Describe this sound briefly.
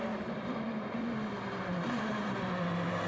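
Skoda Fabia WRC rally car's turbocharged four-cylinder engine at full race pace. The revs drop as it brakes and downshifts for corners and climb again as it accelerates out, over and over.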